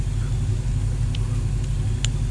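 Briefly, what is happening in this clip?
SUV engine idling steadily, a low even hum with no revving, with a few faint clicks over it.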